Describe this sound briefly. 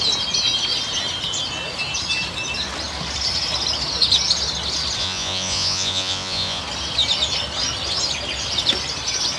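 Many caged finches and canaries chirping and twittering at once: a dense, continuous chorus of high, quick calls and trills with no pause.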